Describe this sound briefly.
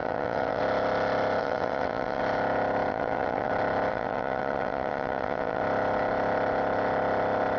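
Supercharged inboard engine of an open hot boat running steadily under way at speed.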